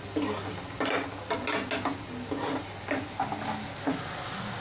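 Spatula scraping and knocking against a kadai while stirring chopped onion, garlic and green chillies frying in oil, with a faint steady sizzle underneath. The spatula strokes come as irregular clicks and scrapes, several a second at times, easing off near the end.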